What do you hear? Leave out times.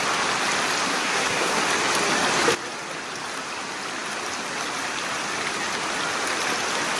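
River water flowing steadily as a continuous wash of noise.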